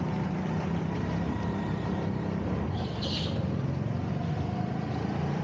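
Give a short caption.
Go-kart engine heard onboard, running steadily at racing speed, its pitch rising and falling gently through the corners.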